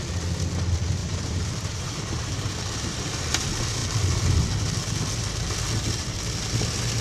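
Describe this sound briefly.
Steady car engine and tyre rumble heard from inside the cabin while driving slowly through a heavy rainstorm, with the hiss of rain on the car and wet road.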